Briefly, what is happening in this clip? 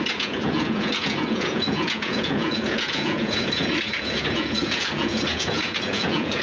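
Newshahi horizontal diesel engine with a big flywheel running steadily under belt drive: a loud, continuous mechanical rumble with dense clattering.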